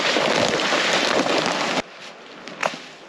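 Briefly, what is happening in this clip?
Spruce pole with its branches still on, dragged through dry brush: a continuous rustling, crackling scrape that stops suddenly.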